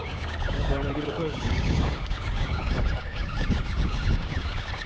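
Small RC truck's electric motor and gearbox whining as its tyres spin and scrabble on loose, steep dirt and rocks, crunching gravel, failing to climb the section.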